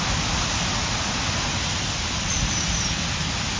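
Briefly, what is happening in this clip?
Steady hiss of rain on a pond.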